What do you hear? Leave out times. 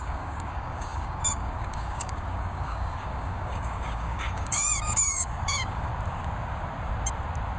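Yellow rubber squeaky dog toy squeaking in short high-pitched bursts as an English Bull Terrier chews it.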